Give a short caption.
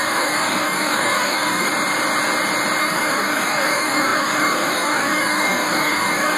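Bee vacuum's motor running steadily while sucking a honeybee swarm off a tree branch: an even motor noise with a constant high whine.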